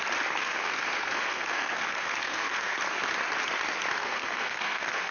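An audience applauding: steady, dense hand-clapping from a roomful of people.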